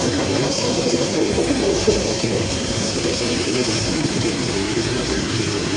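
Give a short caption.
Eight-car ER9M electric multiple unit pulling into a station platform: a rolling rumble with wheels clattering over the rail joints and occasional brief high wheel squeals.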